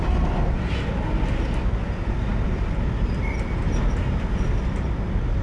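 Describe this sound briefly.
Heavy truck's engine running at low speed as it drives across a ferry boarding bridge onto a docked car ferry, over a steady low rumble.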